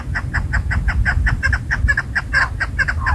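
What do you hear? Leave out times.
Chukar partridge calling.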